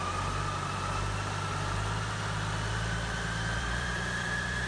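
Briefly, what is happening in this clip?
Caterpillar 3406B inline-six turbo-diesel engine idling.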